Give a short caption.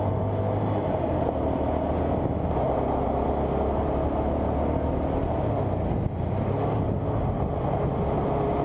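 Motorcycle engine running steadily while riding a gravel road, its note shifting a few times as the speed changes.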